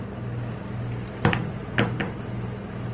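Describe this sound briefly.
Metal spatulas knocking on the steel cold plate of a rolled-ice-cream machine.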